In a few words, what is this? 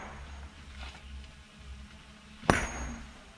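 metal clang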